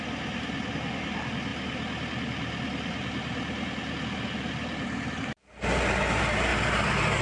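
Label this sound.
excavator engine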